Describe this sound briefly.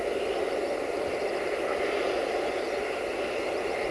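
Freight train wagons rolling away along the track: a steady noise of wheels running on the rails that slowly fades.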